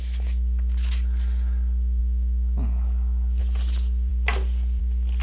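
Loud, steady electrical mains hum in the microphone signal, with a fainter higher tone above it. A few faint breaths and small mouth clicks sound over the hum.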